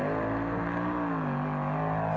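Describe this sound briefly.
Mud truck's 383 stroker small-block Chevy V8 revving: a few quick blips.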